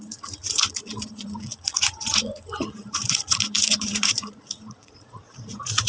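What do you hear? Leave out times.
Food being worked by hand in the kitchen.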